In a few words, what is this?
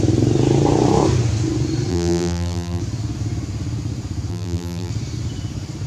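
engine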